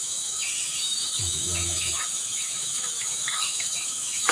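Steady flow of a small stream under a high, even insect drone, with one sharp click near the end as a spinning rod is swung into a cast.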